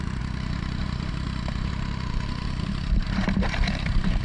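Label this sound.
tractor engine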